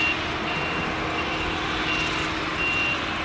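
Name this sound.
reversing alarm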